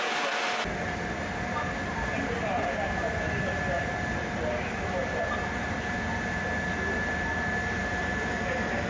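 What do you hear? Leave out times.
Steady street noise with a constant machine hum carrying two steady tones.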